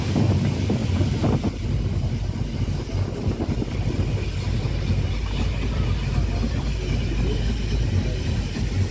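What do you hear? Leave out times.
Small steam tank locomotive hauling an open passenger carriage, heard from the carriage just behind it: a steady running rumble of engine and wheels, with wind on the microphone.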